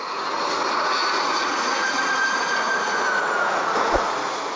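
Jet airliner climbing out after take-off: a steady rushing engine noise with a high whine that holds, then dips a little and fades near the end. A short click about four seconds in.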